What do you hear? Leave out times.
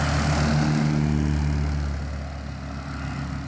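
Homebuilt light aircraft's propeller engine opened up to full power for the takeoff run.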